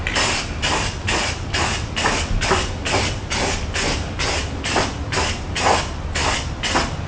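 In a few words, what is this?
spray paint can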